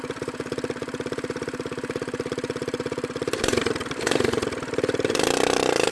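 Small single-cylinder engine of an off-road go-kart running with a rapid, steady putter, two sharp clicks about three and a half seconds in, then revving up much louder for about two seconds near the end before cutting off.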